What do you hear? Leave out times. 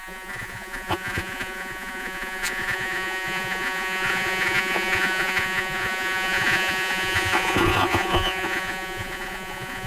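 Steady wind rushing over an action camera's microphone in flight under a paraglider, with a faint wavering whistle. A few sharp knocks from handling the camera pole.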